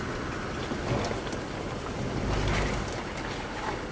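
Land Rover Discovery 3 driving slowly along a rutted mud track, heard from inside the cabin: a steady rumble of engine, tyres and suspension that swells briefly about two and a half seconds in, with a few light knocks.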